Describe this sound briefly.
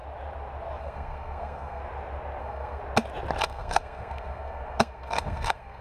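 Airsoft guns firing: sharp pops in irregular twos and threes, about fourteen in all, over a steady rush of noise.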